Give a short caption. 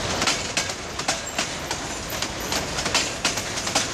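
Freight train wagons rolling steadily past, with wheels clicking and clattering over the rail joints in a continuous stream of sharp clicks over a rolling rumble.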